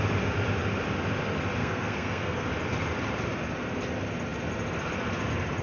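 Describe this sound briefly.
Steady cabin noise inside a running intercity bus: a low engine drone under a broad rush of road and air-conditioning noise.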